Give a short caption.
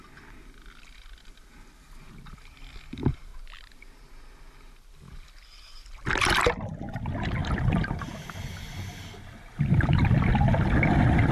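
Scuba diver breathing underwater.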